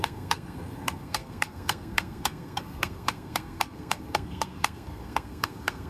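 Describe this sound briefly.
Metal spatula chopping through potato patty mix and striking a large flat steel tawa griddle.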